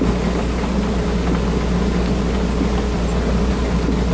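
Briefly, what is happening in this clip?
Light rain pattering, with scattered small ticks, over a steady low hum.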